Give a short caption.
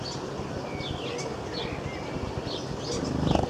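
Small garden songbirds calling.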